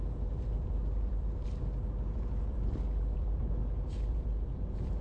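A vessel's engine running steadily under way, a deep rumble with a steady hum over it. Water hisses and splashes against the hull a few times.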